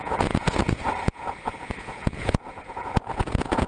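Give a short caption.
Rescue-helicopter rotor and engine noise with downwash wind buffeting the microphone, crackling and uneven.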